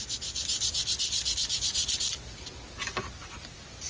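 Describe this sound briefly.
Fingertips rubbing gold metallic wax over an embossed paper panel, bringing out the embossing.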